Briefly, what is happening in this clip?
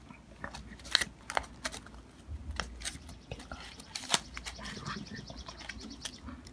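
Folded origami paper being handled and bent by hand: irregular short, sharp paper crackles and rustles as the paper units are pushed and spread apart.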